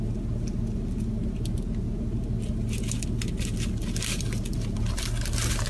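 A plastic bag crinkling as a marmoset handles and pulls at it: a few faint ticks at first, then dense crackling rustles from about three seconds in, over a steady low hum.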